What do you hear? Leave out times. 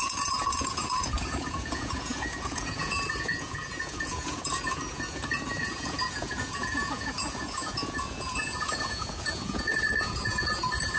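Bells on a herd of goats clanking and jingling together without a break as the animals crowd along a dirt trail.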